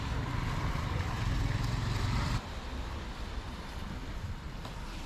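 Distant thunder rumbling low under a steady hiss, cutting off abruptly about two seconds in and leaving only the quieter hiss.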